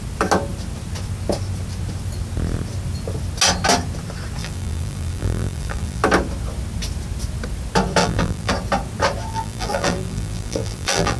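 Scattered clicks and light knocks of hands handling table saw parts and tools during assembly, with two sharp clicks about three seconds in and another near the end, over a low steady hum.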